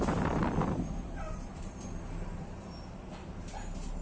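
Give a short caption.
VW 26.330 OTA city bus's rear-mounted diesel engine heard from inside the cabin, running and easing off as the bus slows.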